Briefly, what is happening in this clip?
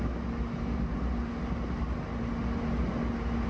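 Interior running noise of a JR East E233-7000 series electric train moving at steady speed: an even rumble of the wheels on the rails with a constant low hum.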